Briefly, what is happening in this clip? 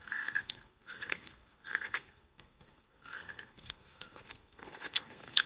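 Oreo sandwich cookies being bitten and chewed close to the microphone: irregular sharp crunches and wet mouth noises.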